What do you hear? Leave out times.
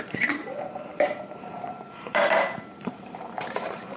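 Cocktail shaker being closed with a couple of knocks.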